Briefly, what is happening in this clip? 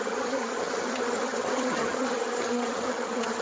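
A swarm of honeybees buzzing steadily, the dense hum of many bees together as they are shaken off a cloth into a cardboard box.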